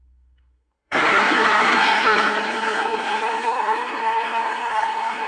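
Countertop jug blender switched on about a second in, its motor running with a steady whine while it purees shallots, garlic, chillies and lemongrass into a paste. It stops abruptly at the end.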